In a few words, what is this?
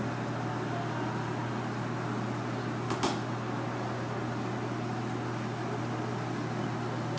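knife chopping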